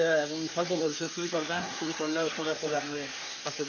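Speech only: a man talking steadily, over a faint background hiss.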